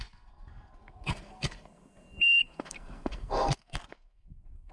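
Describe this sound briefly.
Pistol shots fired rapidly in a competition stage, mostly as quick double taps with short pauses between strings of shots.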